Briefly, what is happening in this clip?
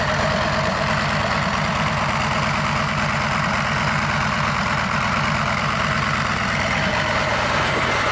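2018 Harley-Davidson Freewheeler trike's Milwaukee-Eight V-twin being started.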